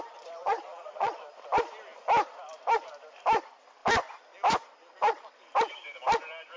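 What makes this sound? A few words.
dog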